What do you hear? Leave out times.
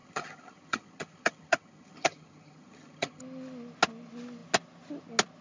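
Homemade slime being pressed and slapped on a hard tray, giving an irregular string of sharp clicks and snaps.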